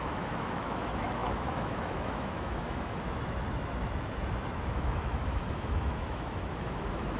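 Steady city street noise with a low rumble of road traffic.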